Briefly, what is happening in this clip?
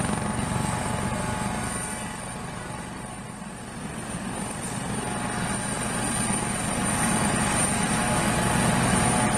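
Aérospatiale SA 365F Dauphin 2 helicopter, with twin Turboméca Arriel 2C turboshaft engines, running on the ground with its rotors turning ahead of takeoff. It makes a steady turbine and rotor sound with a constant high whine.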